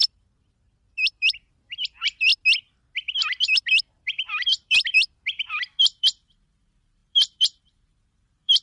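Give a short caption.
Rain quail calling: short, sharp, high-pitched notes given in pairs and small clusters at irregular intervals.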